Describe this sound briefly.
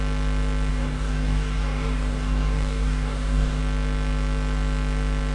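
Steady low electrical hum with a series of higher overtones, like mains hum picked up on the recording.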